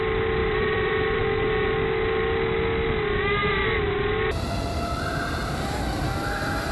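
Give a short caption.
WL Toys Q242G micro quadcopter's motors and propellers whining steadily in flight, heard close through the drone's own onboard camera, the pitch wavering a little with throttle.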